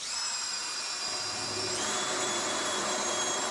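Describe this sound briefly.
Cordless drill driving self-tapping hex-head screws into tin sheeting on a steel frame.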